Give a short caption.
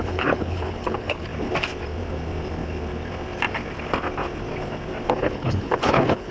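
Scattered small clicks, ticks and clatter of a screwdriver taking Phillips-head screws out of a car instrument-cluster bezel and gauge housing, with loose screws and parts set down on a wooden table, over a faint steady hum.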